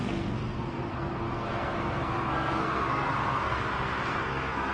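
Bicycle rear hub ticking rapidly as the rider coasts, the freewheel ratchet giving the only noise from the otherwise quiet cruiser. It sounds over a steady hiss of traffic and wind.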